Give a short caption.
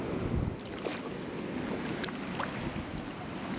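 Steady rush of wind on the microphone mixed with flowing creek water, with a few faint clicks.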